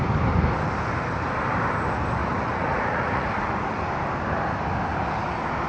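Steady sound of highway traffic going by, an even wash of noise with no single event standing out.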